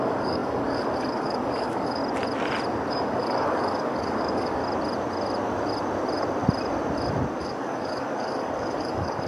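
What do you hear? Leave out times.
Distant EMD GP38-2 diesel locomotives running as they approach, a steady rumble that slowly grows louder, under insects chirping in a fast, even pulse.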